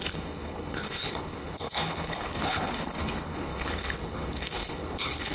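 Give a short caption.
A metal spoon stirring and folding chopped egg into chicken salad in a plastic bowl, with a few sharp clicks of the spoon against the bowl.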